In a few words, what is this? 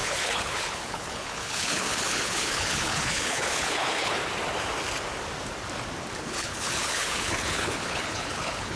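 wind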